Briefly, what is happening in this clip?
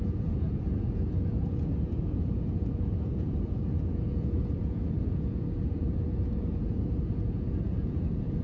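Airbus A320 cabin noise at a window seat on final approach: the steady rush of engines and airflow, deep and even, with a steady hum at one pitch running through it.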